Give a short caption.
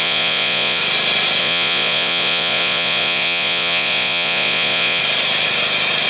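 Handheld angle grinder cutting through a metal bracket.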